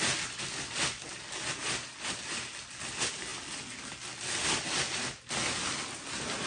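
Clear plastic bag crinkling and rustling irregularly as it is pulled off a telescope's tube.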